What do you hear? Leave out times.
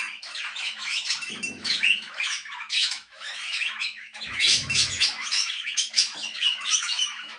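Cockatiels and a Sierra parakeet preening: a dense, crackly rustle of beaks working through feathers and feathers being shaken out, with a few soft low thuds and some bird chirps.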